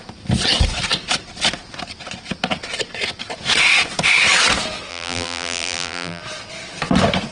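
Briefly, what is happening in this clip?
Cardboard packaging handled and opened: the box flap pulled open and the eyeshadow palette slid out of its sleeve.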